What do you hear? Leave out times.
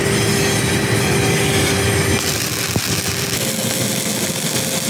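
Lathe turning a heavy steel rotor shaft, the cutting tool scraping steadily on the metal, the tone shifting abruptly a few times.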